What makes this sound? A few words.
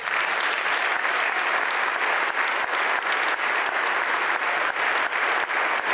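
applause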